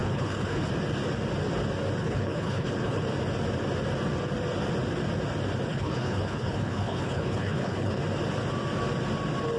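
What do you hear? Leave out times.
Steady running noise of a Valley Metro Rail light rail car in motion, heard from inside the car, with a low hum and a few faint brief tones along the way.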